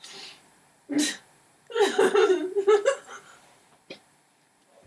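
Laughter in a high voice: a soft breath, a short burst, then a run of giggles about two seconds in that lasts a little over a second.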